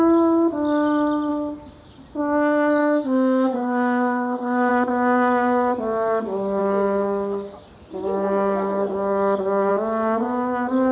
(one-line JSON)
{"title": "Cottastraße, Berlin, Germany - Horn concert for the residential home; player in the garden, residents on their balconies.", "date": "2020-04-10 16:46:00", "description": "Horn concert for those living in this residential home and their carers. The weather was beautiful. The player played from the front garden and the residents came onto their balconies to listen. I guess this would have happened inside but for the Covid-19 restrictions. But it meant those passing in the street could appreciate it too.", "latitude": "52.57", "longitude": "13.39", "altitude": "43", "timezone": "Europe/Berlin"}